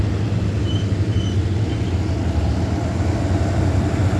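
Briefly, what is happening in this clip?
School buses driving past one after another, their engines a steady low rumble.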